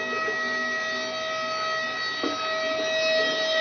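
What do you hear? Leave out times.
CNC router carving wood: a steady, even whine from the machine runs over the rough noise of the bit cutting into the board.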